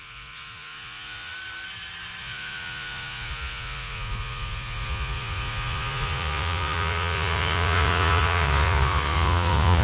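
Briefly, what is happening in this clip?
A snowmobile engine approaching, growing steadily louder.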